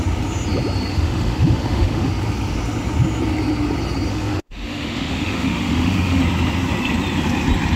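Steady outdoor ambience with a low rumble, broken by a brief complete dropout about four and a half seconds in.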